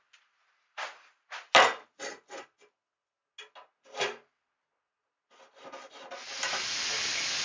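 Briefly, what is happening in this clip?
A few scattered knocks and clicks as a metal flat bar is handled on the bench.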